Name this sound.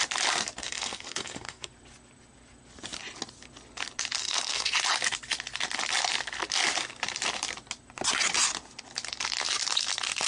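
card pack wrapper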